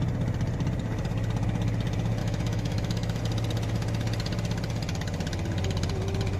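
Wooden river boat's engine running steadily under way, a low, fast, even chugging.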